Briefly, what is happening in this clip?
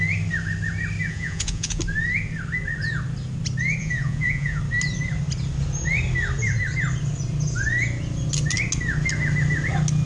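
Black-tailed white-rumped shama (murai batu) singing in its cage: runs of quick, repeated falling chirps and whistled phrases, over a steady low hum.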